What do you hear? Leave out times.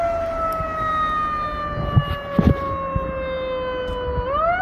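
Fire truck's mechanical siren winding up and coasting down: each time the wail rises quickly.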